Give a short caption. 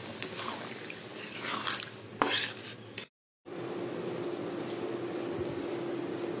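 Masala gravy with paneer bubbling and sizzling in a steel kadai just after water has been added, with a few sharp clinks and scrapes of a metal spatula against the pan.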